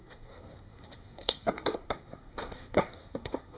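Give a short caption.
A hand screwdriver clicking and scraping as it backs screws out of the bottom plate of an upturned Eureka upright vacuum cleaner. The short, irregular clicks and scrapes of tool and hands on the vacuum's base come one after another.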